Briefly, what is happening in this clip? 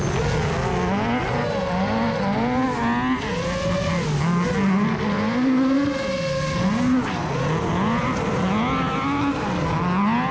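Loud, constant motor noise whose pitch rises and falls quickly and unevenly, with no let-up, as throttle is pushed on and off again and again.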